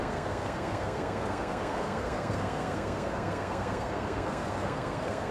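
Steady background noise of a large indoor show hall, with a faint low hum underneath and no distinct events.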